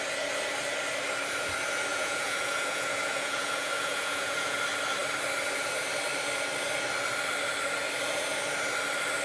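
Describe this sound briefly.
Heat gun running steadily, blowing hot air to dry wet watercolor paint on paper: an even rushing hiss with a steady fan whine.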